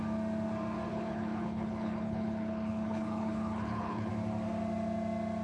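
Loud distorted electric guitar and bass amplifiers holding one steady, droning chord, with no drum hits.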